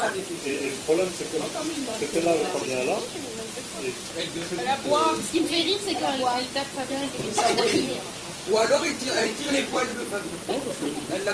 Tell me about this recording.
With the very good weather, people are eating in the garden. Recording of the garden ambiance from the road.